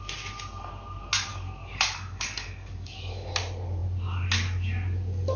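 Scattered sharp clicks and taps as a power cord is plugged in and a Teac UD-H01 USB DAC is switched on. A low hum grows in about three seconds in.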